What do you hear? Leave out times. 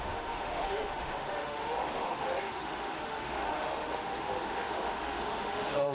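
Helicopter flying overhead with a steady rotor and engine drone, under background voices.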